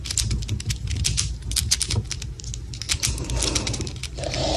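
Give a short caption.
A very small GAN 3x3 speedcube being turned by hand.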